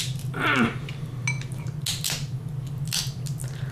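King crab leg shells being cracked and snapped apart by hand: a few sharp cracks and clicks, with a short creak falling in pitch just before the first second.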